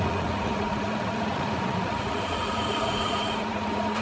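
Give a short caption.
Metal lathe running.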